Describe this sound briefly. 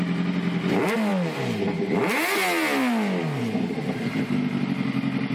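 2008 Kawasaki ZX-10R's inline-four engine idling steadily through a Racefit slip-on exhaust.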